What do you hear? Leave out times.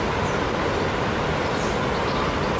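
Steady outdoor ambient noise, an even hiss, with a few faint, brief high chirps from birds scattered through it.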